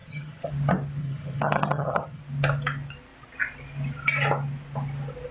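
Metal ladle scraping and clinking against a metal pan as thick stew is scooped out and tipped into a serving bowl, a few separate clinks and scrapes. A low hum comes and goes underneath.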